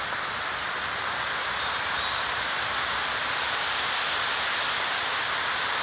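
Shallow river water running over a rippled stony bed: a steady rushing hiss. Faint, short bird chirps sound now and then during the first four seconds or so.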